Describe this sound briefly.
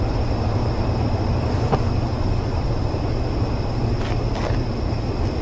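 Night-time insect ambience: a steady high-pitched drone of crickets.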